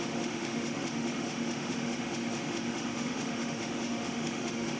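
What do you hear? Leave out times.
XY-OQ-7000K double-deck automatic serviette folding machine running steadily in production, a continuous mechanical clatter with a fast, even rhythm from its folding and cutting mechanism.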